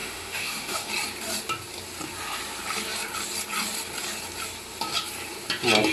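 A long metal ladle stirs and scrapes around a large aluminium pot, knocking against its sides. Meanwhile an onion-tomato masala sizzles as it fries in oil.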